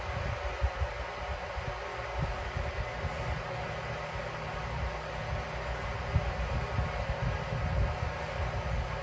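A hand rubbing a cat's belly fur on a bedspread: soft, irregular low rustles and bumps under a steady room hiss.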